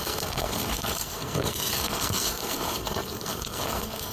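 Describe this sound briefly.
Dry grass stems and twigs rustling and crackling as they are pushed aside by hand, with a few sharp snaps and clicks scattered through.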